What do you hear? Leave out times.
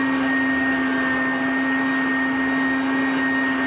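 1976 Hoover Junior U1012 upright vacuum cleaner with a metal fan, running steadily while drawing through its hose and attachment tool. It gives a constant motor hum with a high whine above it.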